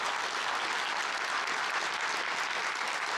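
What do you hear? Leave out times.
Audience applauding steadily.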